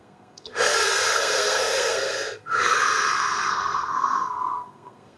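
A person's loud, deep breath: a long inhale of about two seconds, a brief pause, then a long exhale of about two seconds that fades out.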